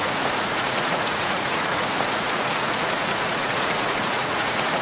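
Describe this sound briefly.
Steady rain falling on leafy plants, a dense even hiss.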